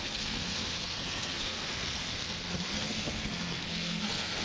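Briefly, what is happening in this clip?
Small outboard motor running steadily under way, with heavy wind noise on the microphone.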